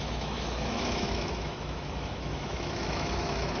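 Diesel semi-truck engine idling, a steady low rumble.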